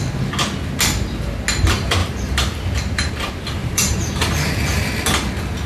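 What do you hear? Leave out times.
Irregular metallic clicks and taps of hand tools on a bicycle crankset and pedal as it is taken apart.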